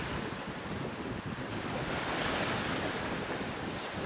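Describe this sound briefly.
Wind buffeting the microphone and choppy sea rushing past the bow of a Carter 30 sailing yacht under sail. The rush swells and eases in gusts.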